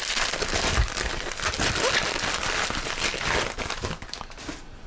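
Plastic bag crinkling and rustling as a wrapped beer bottle is pulled out of it, dying down near the end.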